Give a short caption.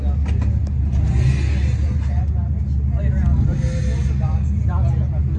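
A steady low rumble with faint voices talking over it.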